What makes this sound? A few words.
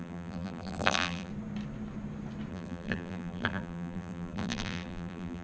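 washers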